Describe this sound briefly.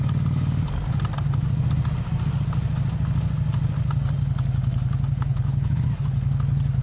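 Motorcycle engine running steadily at an even speed, heard from on the bike while riding.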